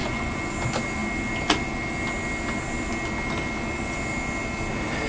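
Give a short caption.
Computer keyboard keys being typed.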